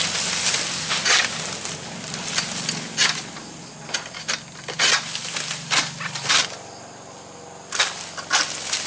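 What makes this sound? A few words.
palm fronds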